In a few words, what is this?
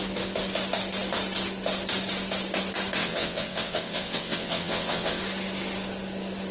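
tapping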